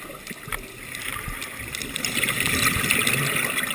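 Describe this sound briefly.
Scuba breathing through a regulator, heard underwater.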